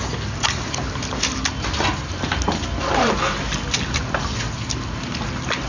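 Scattered light clicks and taps over a low steady hum as hands work freshly made khanom chin rice noodles, wet from their water bath, into a plastic bowl.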